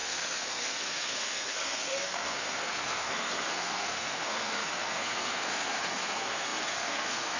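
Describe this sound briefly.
Waterfall: a steady rush of falling water.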